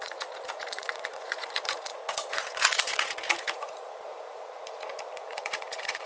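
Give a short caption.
Irregular small clicks, scrapes and rattles of hard plastic Nerf blaster parts being handled and fitted together, with a small precision screwdriver turning screws into the plastic shell.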